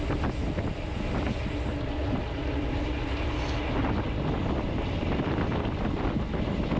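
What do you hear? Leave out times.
Steady wind rushing over the microphone of a camera on a road bike riding at about 32 km/h.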